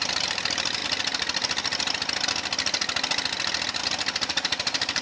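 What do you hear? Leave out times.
Engine on a floating river mining raft running steadily under load, driving the raft's suction pump.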